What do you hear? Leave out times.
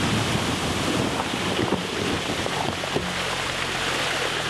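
SUV driving through muddy puddles on a dirt trail: a steady rush of water spraying from the tyres, with the engine note rising and falling a few times and wind on the microphone.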